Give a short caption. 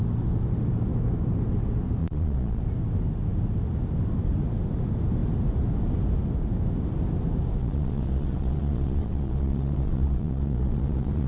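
Wind buffeting the action camera's microphone: a loud, steady low rumble.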